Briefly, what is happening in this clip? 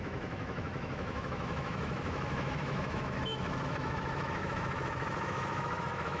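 Royal Enfield Bullet's single-cylinder engine and exhaust running with a quick, steady thumping beat.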